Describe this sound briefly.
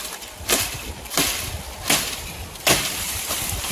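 Green branches being broken off a small tree.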